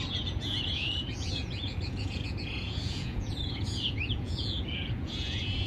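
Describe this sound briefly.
Morning chorus of many birds chirping and twittering at once, a continuous tangle of quick, overlapping rising and falling notes.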